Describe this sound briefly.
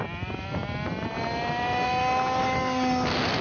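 HSP Backwash two-speed RC car running down the road, its high-pitched engine note climbing steadily in pitch as it accelerates.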